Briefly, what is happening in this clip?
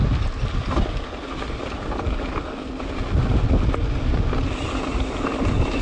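Mountain bike riding over rough trail, heard from an action camera: wind rumbling on the microphone, tyres rolling, and frequent small knocks and rattles from the bike over bumps.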